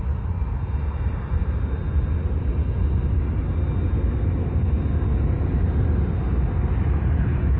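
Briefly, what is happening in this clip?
Boeing 737-800's CFM56 jet engines on final approach, a low rumbling roar that grows steadily louder as the airliner nears.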